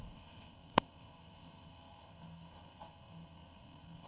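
A felt-tip marker writing faintly on paper over a steady hiss, with a single sharp click about a second in.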